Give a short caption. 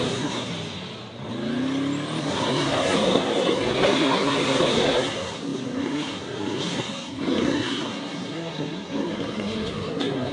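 Formula Offroad hill-climb buggy's engine revving hard and unevenly as it fights up a loose gravel slope, its pitch climbing and dropping again and again with the throttle.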